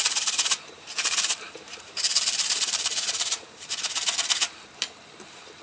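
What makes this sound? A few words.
grater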